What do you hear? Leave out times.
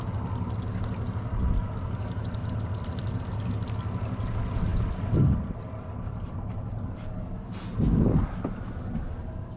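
Boat's outboard motor running steadily under wind and water noise.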